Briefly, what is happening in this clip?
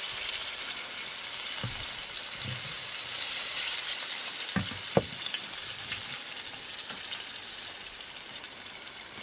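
Smallmouth bass fillets deep-frying in grapeseed oil.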